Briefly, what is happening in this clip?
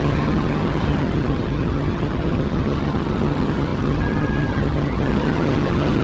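Surf washing onto a sandy beach: a steady rush of breaking waves, with faint scattered voices.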